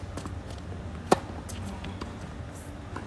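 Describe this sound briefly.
Tennis rally on a hard court.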